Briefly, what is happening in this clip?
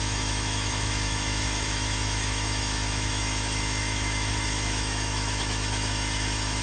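Combustion burner running steadily on atomized liquid gasoline, fed a lot of compressed air: an even rushing roar with a constant machine hum underneath.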